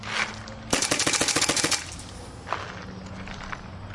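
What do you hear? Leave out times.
Freshly oiled Supercocker (Autococker) paintball marker firing rapid strings of shots.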